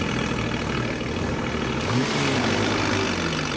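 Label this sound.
car engine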